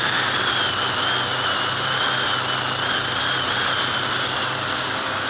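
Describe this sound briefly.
Electric motor and propeller of an FPV aircraft heard through its onboard camera in flight: a steady high whine that wavers slightly in pitch, over rushing air noise.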